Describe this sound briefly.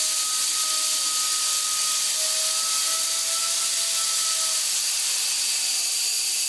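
Wolf 12-VR 12-inch ceiling blast head with vacuum blast recovery blasting a concrete ceiling: a loud steady hiss of air and abrasive over a steady two-note whine.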